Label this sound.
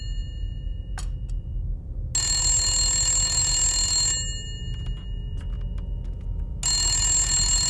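telephone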